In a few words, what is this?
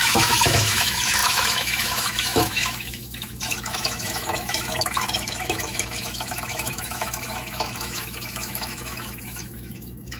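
pouring liquid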